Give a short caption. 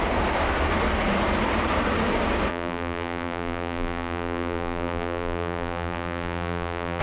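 Airbus A330-300's twin General Electric CF6 turbofan engines running steadily as the airliner taxis past and away onto the runway.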